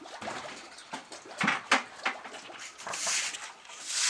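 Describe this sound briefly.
A broom sweeping and a spade scraping pig dung across a sty floor, in many irregular strokes.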